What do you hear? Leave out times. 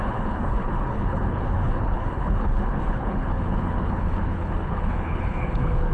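Car driving, heard from inside the cabin.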